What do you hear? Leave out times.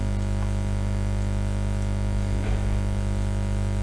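Steady electrical mains hum with a few faint, short clicks scattered through it.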